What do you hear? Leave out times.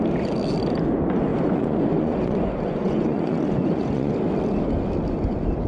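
Steady wind noise on the microphone over the wash of water around a sea kayak.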